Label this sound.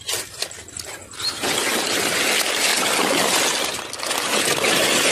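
wading water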